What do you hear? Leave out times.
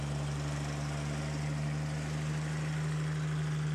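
Heavy diesel truck engine idling steadily close by, a deep continuous hum, while other trucks and cars pass slowly.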